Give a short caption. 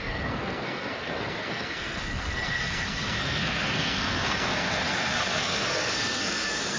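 Boeing 747 jet engines on landing approach passing close by.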